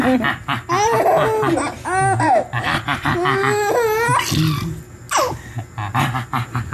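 A baby laughing: a run of giggles and belly laughs in quick bursts through the first four seconds or so, then quieter.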